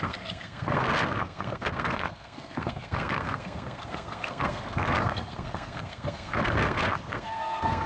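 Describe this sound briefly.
Passenger train running at speed, heard from the open coach door: a continuous rush of wind and wheel noise with loud swelling gusts.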